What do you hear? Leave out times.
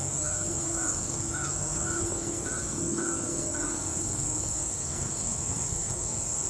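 Summer insect chorus: a steady high-pitched drone with faint regular cricket chirping underneath.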